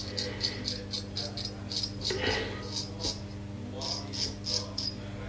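Friodur 17 straight razor scraping through stubble in short quick strokes, about four or five a second, in three runs with brief pauses: touch-up passes on the face.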